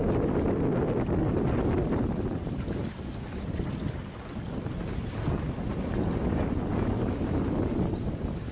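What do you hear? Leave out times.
Wind buffeting the microphone, rising and falling in gusts, over water splashing and sloshing as buckets of water are tipped into a small open boat to swamp it.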